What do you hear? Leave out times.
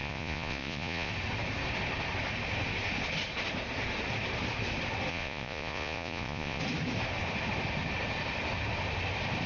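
Express passenger train running at high speed, a steady rushing rumble of wheels on rail.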